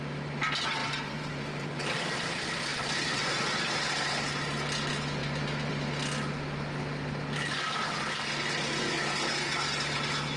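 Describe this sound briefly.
PTO-driven wood chipper on the back of a compact diesel tractor chewing through branches, with steady cracking and crunching over the tractor engine's even run.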